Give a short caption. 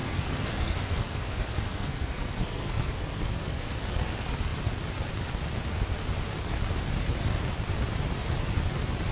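Steady rushing noise with a flickering low rumble, typical of wind blowing over the microphone; no elephant calls or splashing stand out.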